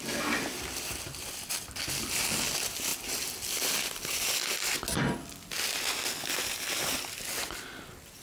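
Plastic bubble wrap crinkling and rustling as it is pulled off a stainless steel electric pepper grinder, with one sharp crack about five seconds in.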